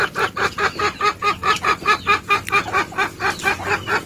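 Chickens clucking in a fast, steady string of short calls, about six or seven a second.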